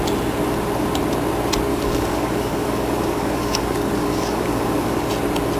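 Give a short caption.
Carving knife paring small chips from a wooden carving, heard as faint, irregular clicks and snicks, about a dozen scattered through, over a steady background hum.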